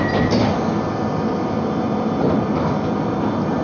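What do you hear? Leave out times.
London Underground 1973 Stock Piccadilly line train pulling away with its doors shut: the traction motors whine, rising in pitch as it picks up speed.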